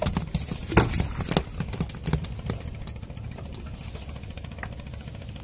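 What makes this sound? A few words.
fish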